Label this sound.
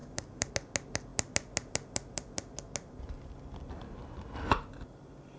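knife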